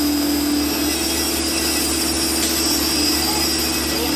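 PC120 hydraulic excavator's diesel engine running steadily, heard from inside the cab: an even engine hum with a faint high whine while the bucket holds wet concrete over the foundation forms.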